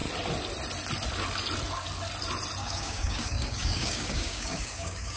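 Water running and trickling steadily, with a low, uneven rumble underneath.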